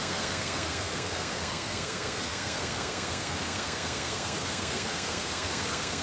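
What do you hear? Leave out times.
Mountain stream rushing over boulders in small cascades: a steady, even rush of water.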